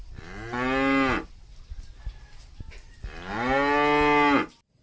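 A bovine mooing twice: two long, low calls about three seconds apart, the second one longer.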